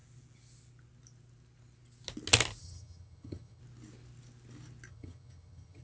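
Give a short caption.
People biting and chewing Maltesers, crunchy malted-milk balls in chocolate.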